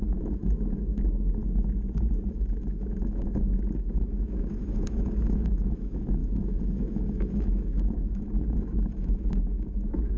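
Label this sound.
wind noise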